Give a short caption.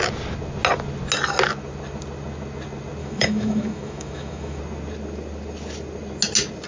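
Metal spoon stirring a thick ice cream mixture in a bowl, clinking against the bowl's side at irregular intervals with short scrapes.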